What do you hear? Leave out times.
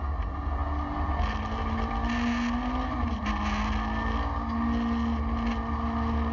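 Competition car's engine heard from inside the cabin, pulling hard at a nearly steady pitch through a long corner with small changes in revs.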